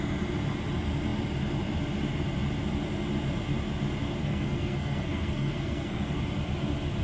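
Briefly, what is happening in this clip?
A steady, unchanging hum with hiss from a running machine.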